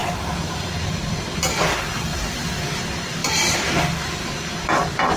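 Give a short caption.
Long steel spoon stirring and scraping a thick, dry curry in an aluminium kadai, about seven scrapes and clinks against the pan, the first the loudest, with a faint steady sizzle of the hot pan underneath.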